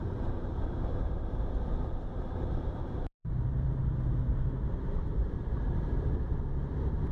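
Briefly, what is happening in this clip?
A car's engine and road noise heard from inside the cabin while driving.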